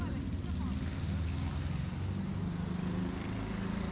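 A loud, steady low engine drone with a wavering hum.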